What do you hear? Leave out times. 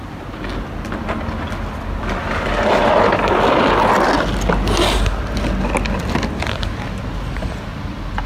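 Handling and rustling noises with scattered clicks.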